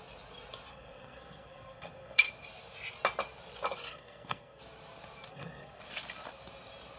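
Spoon and spatula clinking against the bowls as flour is spooned into cake batter a little at a time and stirred in by hand. A cluster of sharp clinks comes about two and a half to four and a half seconds in, the loudest near the start of it, with a few softer taps later.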